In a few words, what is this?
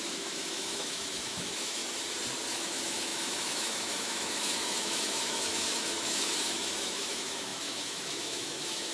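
vacuum cleaner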